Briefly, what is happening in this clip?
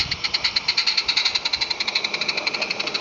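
Live-steam 16mm-scale garden railway locomotive chuffing in a fast, even beat as it hauls its coaches, with the rumble of the coaches' wheels on the track swelling as they pass close by.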